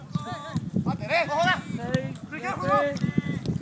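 Men shouting and calling out across an outdoor football training pitch, raised voices coming in short bursts throughout, over a steady run of short low thuds.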